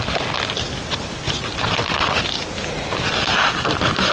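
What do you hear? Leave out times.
Wooden craft stick stirring thickening PVA-glue slime in a plastic tub: a run of small sticky clicks and squelches.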